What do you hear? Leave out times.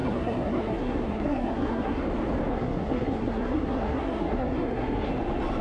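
Vintage BMT AB Standard subway train running along the track.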